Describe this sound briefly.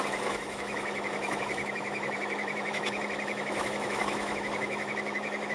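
Car cabin noise while driving at steady speed on a snow-covered road: an even engine drone that holds one pitch, under tyre and road noise, with scattered faint clicks.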